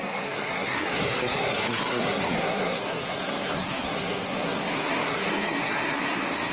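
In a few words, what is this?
ocean waves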